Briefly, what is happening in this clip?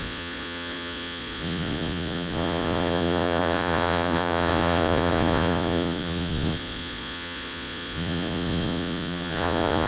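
Model helicopter's motor and rotor as heard from its onboard camera: a steady whine of several held tones.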